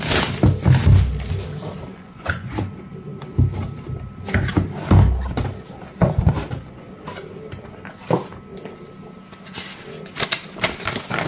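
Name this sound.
plastic wrap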